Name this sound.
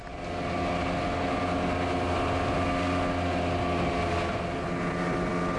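boat engine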